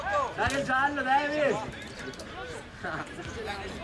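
Men's voices calling out for about the first two seconds, then quieter, with faint scattered voices in the background.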